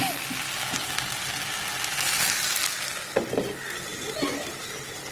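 Eggplant, tomato and onion sizzling in oil in a clay pot, with a sharp knock just after the start. About three seconds in there are a few clay-on-clay knocks as the clay lid goes on, and the sizzle turns muffled and quieter.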